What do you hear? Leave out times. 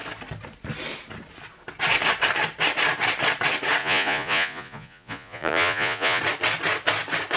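Folded medium sandpaper rubbed by hand around the rough cut edge of a circle in cardboard, smoothing it.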